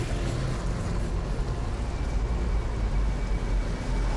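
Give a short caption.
Street traffic ambience: a vehicle passes close by.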